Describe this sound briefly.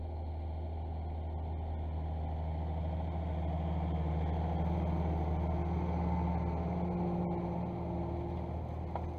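John Deere 6190R tractor's six-cylinder diesel running steadily under load while ploughing, heard loud and close from the bonnet.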